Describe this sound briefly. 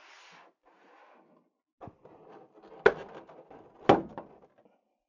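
Clear plastic blister tray and plastic wrap handled as a figure is pulled out: rustling and crinkling.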